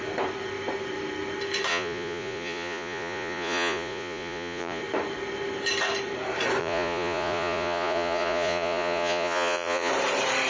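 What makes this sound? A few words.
wood lathe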